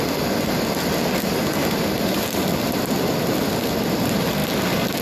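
Butane flame gun running with a steady rushing hiss of its flame, with a few faint crackles from a plastic squeeze tube burning in it.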